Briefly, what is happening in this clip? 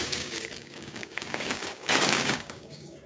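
Puffed rice pouring out of a crinkling plastic packet into a ceramic bowl, a dry rustling hiss.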